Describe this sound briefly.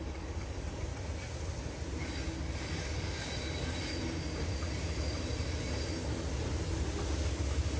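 A pair of Class 37 diesel locomotives, English Electric V12s, running under power with the Rail Head Treatment Train: a steady low engine note that grows louder as the leading loco approaches.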